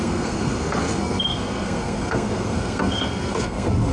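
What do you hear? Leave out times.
Warehouse conveyor machinery running with a steady mechanical din, with scattered knocks of packages.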